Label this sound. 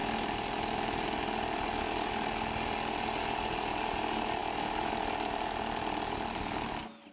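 impact wrench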